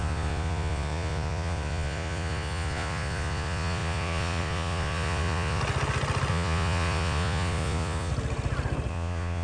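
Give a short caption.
Piaggio MP3 250 three-wheeled scooter's water-cooled four-stroke single-cylinder engine idling steadily, in the good running order the seller claims for it.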